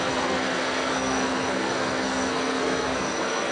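Inland cargo ship's diesel engine running steadily as it passes, a low hum under a constant rushing noise.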